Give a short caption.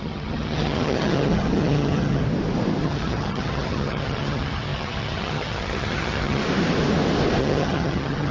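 Waves breaking and washing up a pebble beach.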